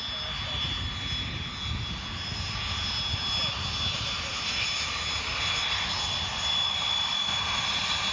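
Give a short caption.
HondaJet HA-420's two GE Honda HF120 turbofans running at taxi power: a steady whine of several high held tones that drift slightly in pitch, growing louder as the jet comes closer. Underneath is a low rumble of wind on the microphone.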